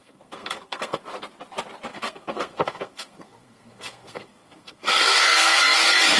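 A few light clicks and knocks of handling, then about five seconds in an electric jigsaw starts and cuts into a panel with a loud, steady buzz.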